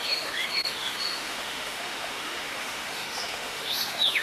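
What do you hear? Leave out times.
Steady rush of a small waterfall pouring into a rock pool.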